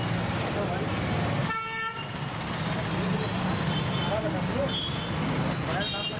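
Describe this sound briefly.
Chatter of a small crowd over street noise.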